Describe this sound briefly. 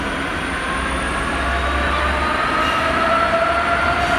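DB Cargo Class 66 diesel locomotive hauling a freight train of covered wagons slowly past.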